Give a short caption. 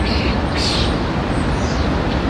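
Outdoor ambience.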